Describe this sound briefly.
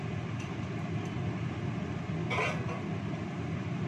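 Gas stove burner running steadily under a wok of tilapia simmering in spiced pesmol sauce.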